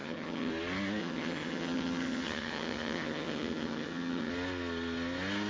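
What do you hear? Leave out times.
Husqvarna TE300i 300cc two-stroke dirt bike engine being ridden hard, its revs rising and falling over and over as the throttle is worked.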